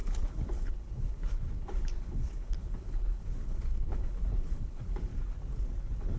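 Wind buffeting the microphone, a heavy, gusty rumble, with scattered light clicks and taps through it.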